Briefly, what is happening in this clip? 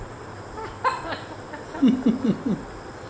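African grey parrot mimicking a person's laugh, 'ha-ha-ha', in two bouts of short low chuckles.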